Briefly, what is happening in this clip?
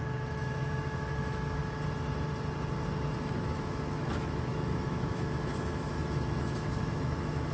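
Vögele Super 1800-3i tracked asphalt paver running.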